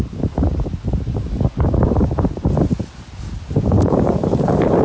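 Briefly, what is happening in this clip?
Two horses moving over grass pasture: irregular dull hoof thuds and rustling, mixed with the footsteps of a person walking with them.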